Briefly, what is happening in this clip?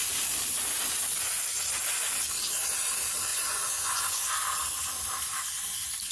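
Aerosol degreaser hissing as it is sprayed through a red extension straw onto a greasy brake caliper to clean it. A short burst comes first.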